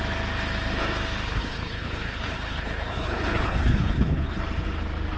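Electric SUP pump running steadily as it inflates an inflatable paddleboard, a continuous motor drone with a faint steady tone. About three and a half seconds in, a brief low rumble rises over it.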